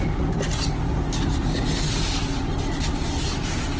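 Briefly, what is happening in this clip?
Liquid pine cleaner poured from a plastic jug onto sponges in a sink, splashing in several separate pours. A few sharp knocks of the jug being handled.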